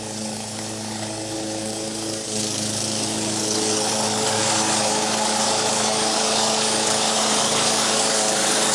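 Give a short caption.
Honda HR194 push mower's small gas engine running steadily at full throttle while cutting grass.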